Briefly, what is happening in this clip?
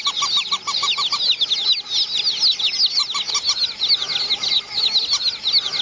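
A flock of baby chicks peeping, many high, short, falling cheeps overlapping without pause.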